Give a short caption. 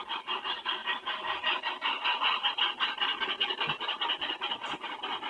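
Freight cars rolling past on the rails: a steady, rapid scraping clatter of steel wheels on track, heard as thin, band-limited audio.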